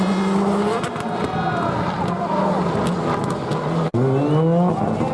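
Rally car engine running hard at high revs as a Škoda Fabia rally car passes and pulls away. After an abrupt cut about three and a half seconds in, a rally car engine's revs climb steeply as it accelerates.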